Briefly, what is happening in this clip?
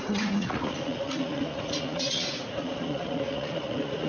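Metalworking shop machinery running.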